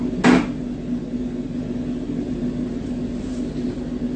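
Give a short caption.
Hands handling a chrome flush plate and its plastic fittings at the cistern frame: a run of small clicks, taps and rustles.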